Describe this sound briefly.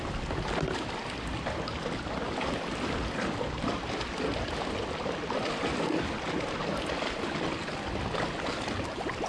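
Kayak paddle strokes dipping and splashing in calm river water, with drips and water lapping at the hull.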